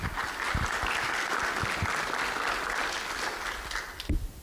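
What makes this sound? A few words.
audience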